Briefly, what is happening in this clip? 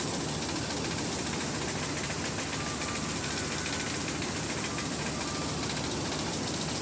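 Preet 987 combine harvester running: a loud, steady drone of its diesel engine and threshing machinery.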